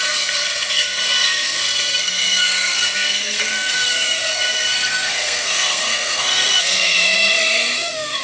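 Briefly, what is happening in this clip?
Handheld electric router running at full speed and cutting wood, a steady high whine with the hiss of the bit in the timber.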